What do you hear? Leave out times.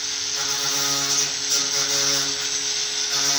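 Cordless angle grinder running under load, grinding metal angle iron: a steady whine over a loud high grinding hiss that rises and eases as the disc bites.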